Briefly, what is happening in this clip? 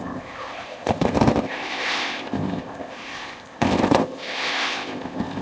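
Aerial fireworks shells bursting overhead.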